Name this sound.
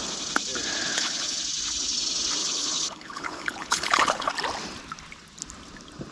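water splashing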